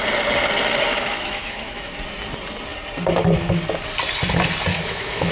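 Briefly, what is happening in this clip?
Quart-size Cuisinart ice cream maker's motor running steadily, turning the paddle in the frozen bowl as it churns the ice cream base.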